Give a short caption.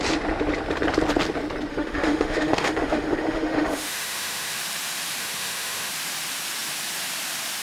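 Mountain bike riding fast down rocky dirt singletrack: tyre and trail noise with frequent sharp clicks and rattles over a steady hum.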